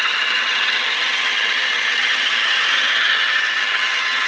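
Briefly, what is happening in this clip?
Model train running past on the layout.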